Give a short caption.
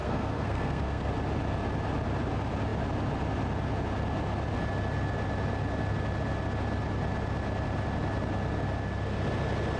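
Helicopter in flight, heard from on board: a steady low drone from the engine and rotor with a thin, constant high whine over it.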